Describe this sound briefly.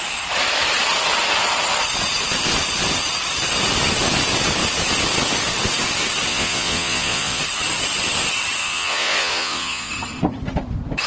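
Handheld angle grinder cutting through countertop tile, running steadily with a high whine over a gritty grinding hiss.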